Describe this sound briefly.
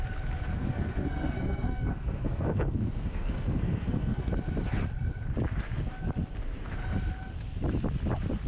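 Wind rushing over the microphone while a mountain bike rolls fast down a loose gravel trail, the tyres crunching and the bike rattling over stones.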